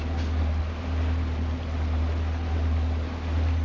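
Boat's outboard motor idling: a steady low rumble with a faint hum above it.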